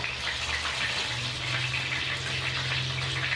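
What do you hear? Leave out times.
Whole fish shallow-frying in hot oil in a wok: a steady, dense sizzle with fine crackling.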